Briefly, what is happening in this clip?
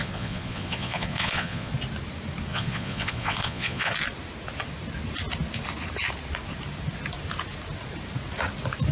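A small sheet of paper being folded and creased by hand.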